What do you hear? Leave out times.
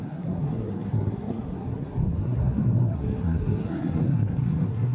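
Onboard sound of a Yamaha SZ motorcycle riding along a road: its single-cylinder engine running steadily under road and wind noise, with a few brief swells from passing traffic.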